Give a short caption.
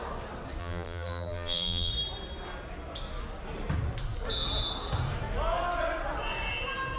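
Volleyball rally in a large, echoing gymnasium: sharp knocks of the ball being hit and landing on the hardwood, short high sneaker squeaks a few times, and players and spectators calling out.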